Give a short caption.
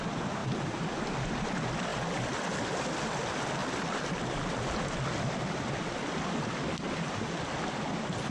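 Shallow creek water rippling and rushing over a rocky bed, a steady wash of noise.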